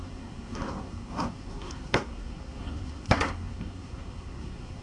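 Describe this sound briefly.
Small plastic pull-back toy cockroach knocked about on a hardwood floor by a cat's paw: about five sharp clicks and clatters.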